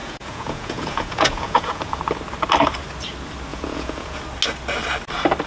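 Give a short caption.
Irregular clicks, taps and knocks from hand work on a Honda CRX's plastic centre-console trim: a screwdriver on the console screws and the panels being handled, some knocks sharper than others.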